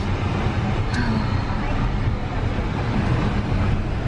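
Road noise of a moving car heard from inside the cabin, a steady low rumble.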